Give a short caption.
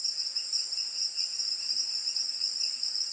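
Steady high-pitched chorus of insects trilling, with a rapid pulsing.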